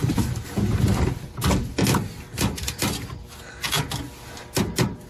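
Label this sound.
microwave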